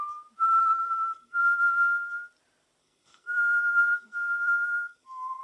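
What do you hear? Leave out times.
A person whistling a slow tune, one clear note at a time with short gaps between.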